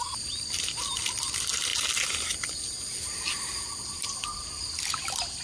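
Steady high-pitched buzzing of insects, with a few brief scattering noises about one and two seconds in as dry dog food is thrown onto a fish pond.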